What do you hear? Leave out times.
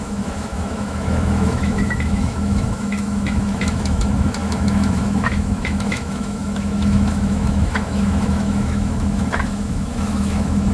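Small motorbike engine running steadily under way, a constant low drone with a few faint clicks and rattles.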